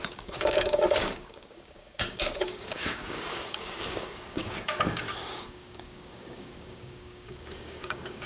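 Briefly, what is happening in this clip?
Socket ratchet clicking in short runs of strokes as nuts are run down onto oil cooler cover studs, with small metal clinks of tools and parts between the runs.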